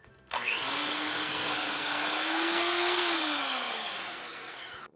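Electric hand mixer beating flour into butter, cream cheese and sugar for a stiff cookie dough. The motor switches on suddenly about half a second in, its whine rising slightly, then sinking in pitch over the last couple of seconds before it cuts off shortly before the end.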